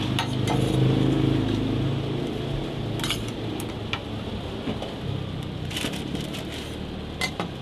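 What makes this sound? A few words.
spatula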